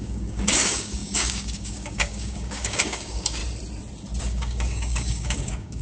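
A plastic shopping cart rattling and clicking as it is pushed: a loud burst of rattling about a second in, then a run of sharp clicks for a couple of seconds, over a steady low hum.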